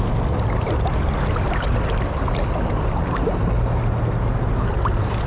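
Steady rush of a shallow stream riffle flowing past, with small scattered splashes and droplet ticks.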